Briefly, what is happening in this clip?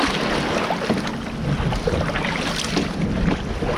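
Canoe paddle strokes dipping and splashing in choppy water, with wind buffeting the microphone. A low steady hum runs underneath.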